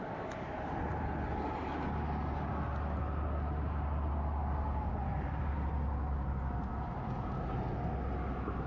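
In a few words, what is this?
ambient rumble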